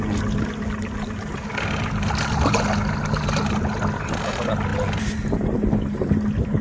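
Boat engine idling with a steady low hum, under water splashing and sloshing at the hull as a striped bass is lifted out by hand; the splashing stops about five seconds in.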